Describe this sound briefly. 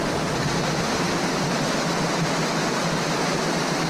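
Rushing mountain creek: water tumbling over rocks in a steady rush.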